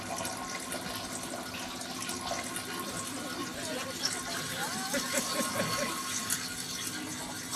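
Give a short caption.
A steady trickle of running water in a small tiled washroom.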